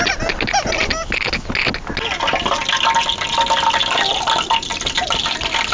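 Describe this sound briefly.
Dough frying in hot oil in a pan on a portable gas stove.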